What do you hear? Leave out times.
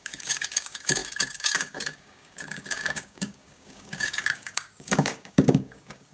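Hand tools clinking, clicking and scraping against the plastic and metal parts of an inkjet printer's print head assembly as it is pried up.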